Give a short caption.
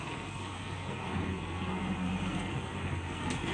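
Malkit combine harvester running while cutting rice: a steady engine and machinery noise.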